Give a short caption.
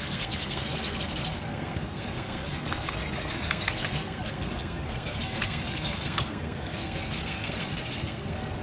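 Cotton pad rubbing powdered soft pastel onto paper.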